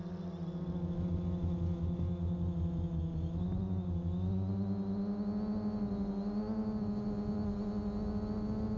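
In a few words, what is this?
drone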